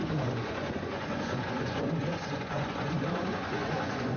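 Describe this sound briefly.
Engine of a two-wheel walking tractor running steadily with a rapid knocking beat, a voice over it.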